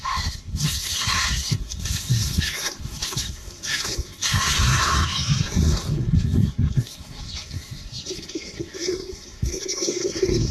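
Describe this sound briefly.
Milk squirting in repeated spurts into a plastic jug as a cow is milked by hand.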